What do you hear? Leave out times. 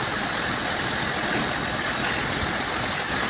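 Water jet hissing as it is sprayed onto a truck.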